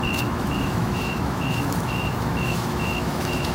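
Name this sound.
chirp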